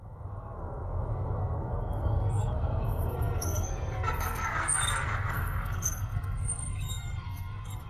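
Low ambient background sound fading in from silence: a steady low rumble with faint high chirps and squeaks over it, and a brief louder sound about four and a half seconds in.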